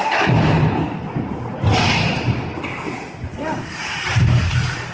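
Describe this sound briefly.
Ice hockey play heard beside the rink boards: several heavy thuds against the boards and glass.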